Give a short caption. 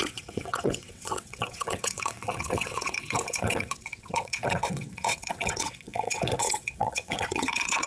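A person drinking from a glass mug close to the microphone: a run of irregular gulps and swallows with the wet sound of liquid in the mouth and throat.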